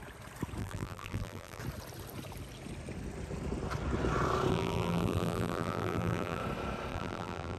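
A motor vehicle approaching and passing close by. Its engine hum grows to its loudest about halfway through, then slowly fades.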